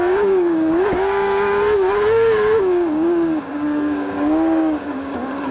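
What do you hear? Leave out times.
Crosskart engine at racing revs, heard right beside its exhaust silencer. The engine note climbs and falls over and over as the kart accelerates and lifts off.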